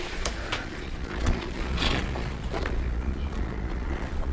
Ascolto il tuo cuore, città. I listen to your heart, city Chapter LXXXIV - Friday soundbike II on the banks of the Po River in the days of COVID19 Soundbike
"Friday soundbike II on the banks of the Po River in the days of COVID19" Soundbike"
Chapter LXXXIV of Ascolto il tuo cuore, città. I listen to your heart, city
Friday, July 3rd 2020. Biking on the bank of Po River, Valentino park, one hundred-fifteen days after (but day sixty-one of Phase II and day forty-eight of Phase IIB and day forty-two of Phase IIC and day 19th of Phase III) of emergency disposition due to the epidemic of COVID19.
Start at 4:28 p.m. end at 5:15 p.m. duration of recording 46’56”
The entire path is associated with a synchronized GPS track recorded in the (kmz, kml, gpx) files downloadable here:
Go to Chapter LXXXIV "Friday soundbike on the banks of the Po River in the days of COVID19" Soundbike", Friday, May 22th 2020. Similar path and time.
Piemonte, Italia